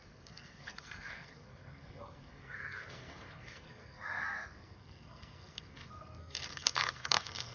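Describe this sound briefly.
Crows cawing now and then in the background.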